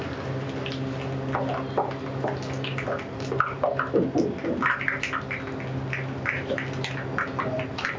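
Whole spices and dried red chillies sizzling in hot mustard oil in a nonstick wok while a wooden spatula stirs them, with irregular crackles and pops. A steady low hum runs underneath.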